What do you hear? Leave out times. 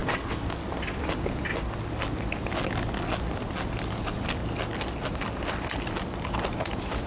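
A person chewing and crunching mouthfuls of raw beef and fresh leafy vegetables close to a clip-on microphone.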